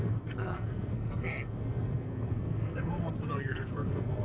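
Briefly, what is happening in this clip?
Steady low rumble of road and engine noise inside a moving car's cabin, with voices talking in snatches over it.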